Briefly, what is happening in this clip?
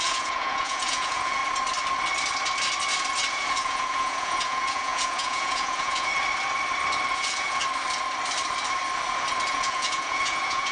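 Hegenscheid 105 underfloor wheelset lathe turning a railway wheel: a steady machine whine under a dense crackle of metal chips breaking off and falling.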